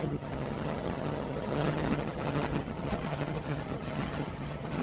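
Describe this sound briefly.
Noise inside a car on the road: steady road and engine rumble with a faint steady whine.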